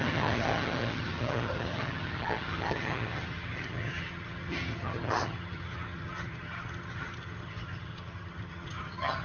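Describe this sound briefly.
Dog vocalizing during rough play.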